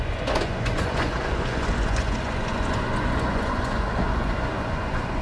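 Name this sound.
background noise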